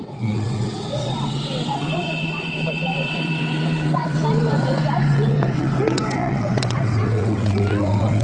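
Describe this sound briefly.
Alvis Saracen armoured personnel carrier's Rolls-Royce straight-eight petrol engine running as it drives, its low note falling slowly.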